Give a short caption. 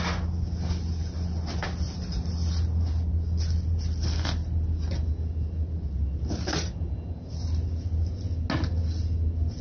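Metal cookware clanking as pots and a frying pan are lifted out of a cardboard box and set down. There are a few separate sharp knocks.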